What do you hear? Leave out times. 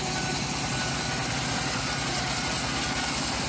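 Homemade bandsaw running steadily as it rips old teak planks.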